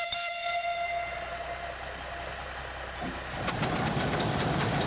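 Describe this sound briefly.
Steam donkey engine.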